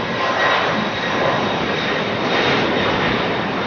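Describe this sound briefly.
Airbus A300-600ST Beluga's twin turbofan engines at takeoff power.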